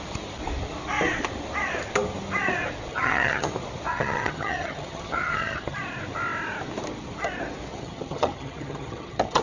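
A crow cawing, a dozen or so short, harsh calls in quick succession, followed by a couple of sharp knocks near the end.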